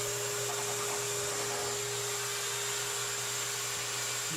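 Wall-mounted central vacuum power unit running steadily: an even rush of motor and air with a constant hum, pretty quiet for a vacuum, its exhaust going through a muffler.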